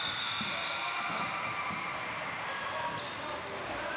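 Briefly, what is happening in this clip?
Basketball game sounds in a gym: a ball bouncing on the hardwood, players' footfalls and indistinct shouting from players and spectators, all echoing in the hall.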